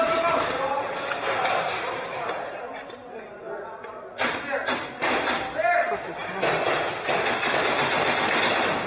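Paintball markers firing in a large indoor arena: scattered sharp shots, then a fast, dense run of shots over the last few seconds, with voices shouting in the background.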